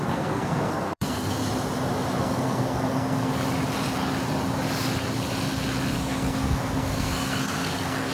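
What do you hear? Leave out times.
Steady drone of a running engine mixed with freeway traffic noise.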